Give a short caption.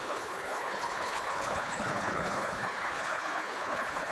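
Electric-hauled freight train of open box wagons and hopper wagons passing close by at speed.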